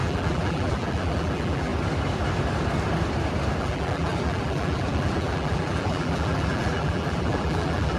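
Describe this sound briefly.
Passenger train pulling out and gathering speed, heard from an open coach window: the diesel locomotive's engine running steadily ahead.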